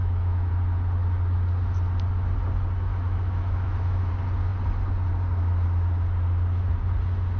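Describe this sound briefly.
In-cabin sound of a 1966 Ford Galaxie 500 convertible cruising with the top up: a steady low drone from its 352 V8 and the road.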